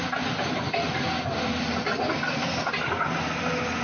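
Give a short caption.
A steady heavy engine drone with a strong low hum.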